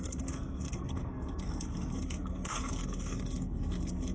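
Eating a wrapped breakfast sandwich up close: the paper wrapper crinkling and rustling in many short bursts, with chewing, over a steady low hum. One sharp click about two and a half seconds in is the loudest sound.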